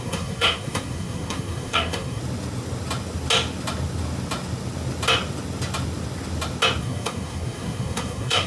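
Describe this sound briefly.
Wood-burning stove with a fire going.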